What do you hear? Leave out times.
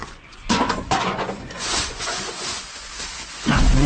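Plastic garbage bags rustling and crinkling as they are rummaged through and shifted inside a steel dumpster, with occasional dull thunks.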